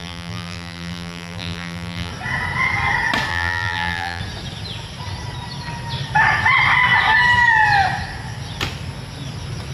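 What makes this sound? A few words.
rooster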